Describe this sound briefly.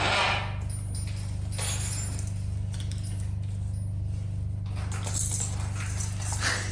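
Scattered light clinks and knocks.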